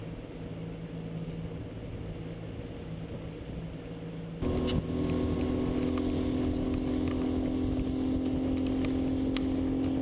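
Boat's outboard motor running at low speed, then about four and a half seconds in abruptly louder with a higher engine note as the boat runs over open water, with scattered knocks from the chop.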